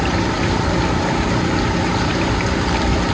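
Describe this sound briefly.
Portable generator running steadily, powering the pool's filter pump.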